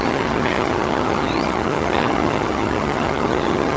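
Steady outdoor background noise with a few faint bird chirps, short notes that sweep down and up, about a second apart.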